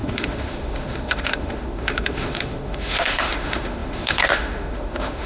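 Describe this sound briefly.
Tripod leg locks clicking as the legs are collapsed and clamped.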